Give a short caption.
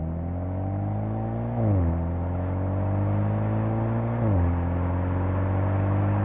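Mercedes-AMG GLA 45's turbocharged four-cylinder heard from inside the cabin, pulling hard through the gears.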